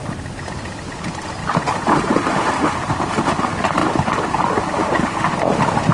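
Hooves of wild mustangs stepping and shuffling on dry, stony ground. An irregular run of thuds and clicks starts about one and a half seconds in and keeps on.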